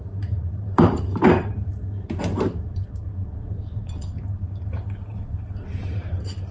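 A metal fork clinking against a ceramic plate: two sharp clinks about half a second apart, then a few lighter taps, followed by faint small sounds.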